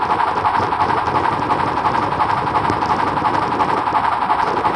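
HO-scale model train running along the track, a steady whirring rolling noise, heard from a camera riding on the train.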